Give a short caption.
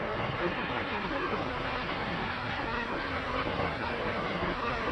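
Loud, steady rush of wind over an onboard camera on a flying RC warbird. Under it runs a faint whine from the Cobra C-2820/12 brushless motor and propeller, its pitch rising and falling with the throttle.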